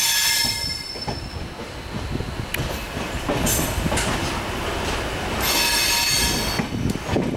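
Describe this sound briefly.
Train coaches of the Chennai–Trivandrum Mail rolling through a station, heard close up from an open coach doorway: a steady rumble and clatter of wheels over the rails.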